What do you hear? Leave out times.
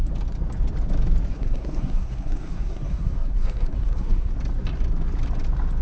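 Truck driving slowly over a rough unpaved lot, heard from inside the cab: a steady low rumble of engine and tyres with the cab rattling and creaking over the bumps.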